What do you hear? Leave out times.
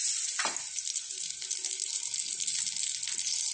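Batter-coated pumpkin flowers shallow-frying in hot oil in a nonstick pan.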